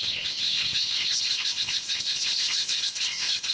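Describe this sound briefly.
Dense, loud chorus of many small songbirds chirping and whistling over one another: a mixed bird-lure recording combining bulbuls and flycatchers.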